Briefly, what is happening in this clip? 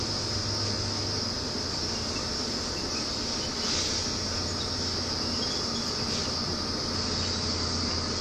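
Steady high-pitched insect chorus, a continuous trilling drone with no pauses.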